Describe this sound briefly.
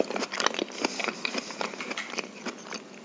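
Close-miked chewing: a mouthful of food being chewed, with many small crisp crunches and mouth clicks.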